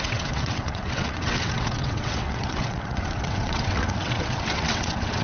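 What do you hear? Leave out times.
Rummaging through trash in a dumpster: irregular crackling and rustling of plastic and packaging over steady background noise.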